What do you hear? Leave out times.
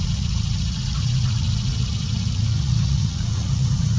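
Steady outdoor background noise: a continuous low hum under an even high hiss, with a couple of faint ticks.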